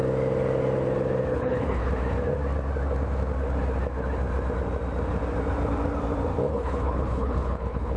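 Motorcycle on the move: engine running steadily under a rush of road and wind noise. A pitched engine drone, rising slightly, fades out about one and a half seconds in, leaving a low, steady rumble.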